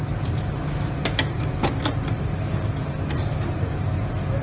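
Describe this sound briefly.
Chicken frying in hot oil in an open Broaster pressure fryer, bubbling with scattered crackles over a steady low kitchen machine hum.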